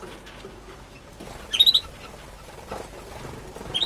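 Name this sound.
finch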